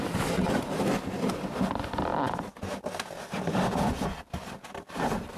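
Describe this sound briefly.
Hands pressing and rubbing a strip of gummed tape down along the inside bottom of a cardboard box: intermittent scraping and rubbing on the cardboard, with occasional knocks against the box.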